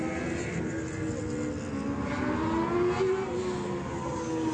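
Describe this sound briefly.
Several TQ midget race car engines running on the track.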